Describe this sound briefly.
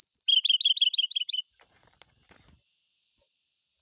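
Brown-chested jungle flycatcher singing.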